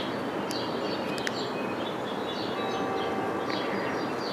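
Steady background hiss, with a couple of faint clicks from metal knitting needles being worked and faint high chirps now and then.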